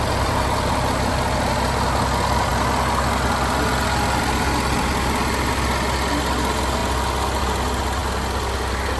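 2015 Land Rover LR4's supercharged 3.0-litre V6 idling steadily, heard from above the open engine bay.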